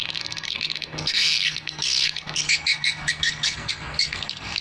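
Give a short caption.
Swiftlet lure calls played back through a horn tweeter driven by a NESTPRO BS-20 swiftlet amplifier: a continuous, rapid high-pitched twittering of chirps and clicks.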